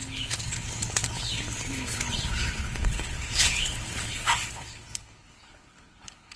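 Wood fire crackling under fish roasting on sticks, with sharp pops, while birds call in short sweeping notes. The whole sound drops away about four and a half seconds in.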